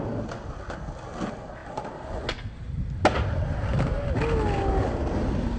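Skateboard wheels rolling over concrete in a steady rumble that grows louder through the middle, with one sharp clack about three seconds in.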